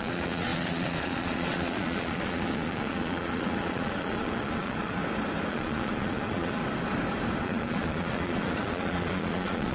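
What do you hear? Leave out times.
Steady city traffic noise with a Mercedes-Benz Atego fire engine's diesel engine running.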